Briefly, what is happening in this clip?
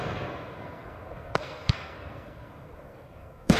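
Aerial fireworks bursting overhead.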